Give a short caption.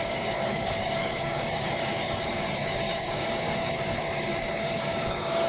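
Canister vacuum cleaner running steadily: a loud airflow rush with a steady high motor whine, broken by three very short dips.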